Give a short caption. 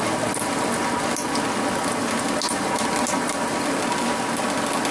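Thin stream from a kitchen faucet running steadily into a stainless steel sink, with scattered small ticks and splashes throughout.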